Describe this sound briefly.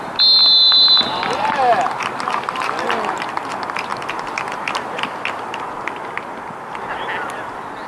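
Referee's whistle: a short blast.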